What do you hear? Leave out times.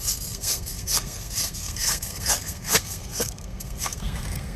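Knife and cleaver cutting up a large billfish.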